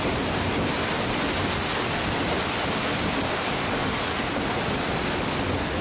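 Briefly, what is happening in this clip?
Steady rushing noise of an excursion train ride in an open car behind a Shay geared steam locomotive, mixed with the rapids of a creek running alongside the track.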